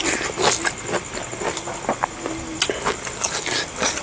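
Close-up eating sounds of two people eating rice and pork curry by hand: wet chewing and lip smacks, with irregular small clicks. The sharpest click comes a little under three seconds in.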